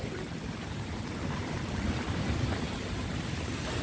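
Steady rain falling on a wet street and puddles, an even hiss with a low rumble beneath.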